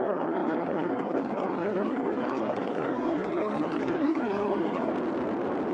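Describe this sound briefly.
Soyuz rocket engines firing at liftoff: a steady, dense noise of rocket exhaust that holds an even level throughout.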